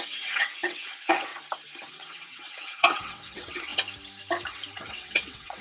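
Chunks of beef sizzling in oil in a deep stainless steel pot as they brown, stirred with a wooden spoon that scrapes and knocks against the pot every second or so.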